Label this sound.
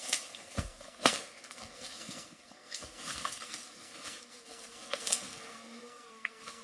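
footsteps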